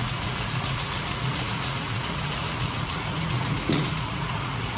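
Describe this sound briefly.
Homemade reciprocating magnet-and-spring machine running, driven by a small electric motor.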